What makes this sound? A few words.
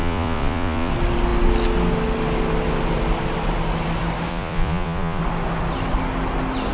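creek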